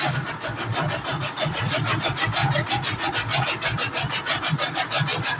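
Motor-driven chaff cutter running, its flywheel blades chopping green fodder grass with a fast, even rhythm of cuts.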